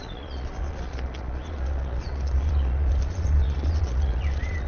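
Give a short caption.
Outdoor ambience.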